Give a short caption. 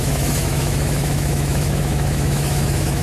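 Engine of a small wooden river boat running steadily under way, a constant low drone that holds the same pitch throughout.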